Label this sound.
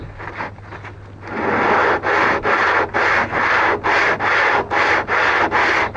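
hand tool on wood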